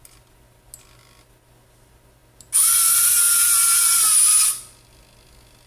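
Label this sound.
robot motor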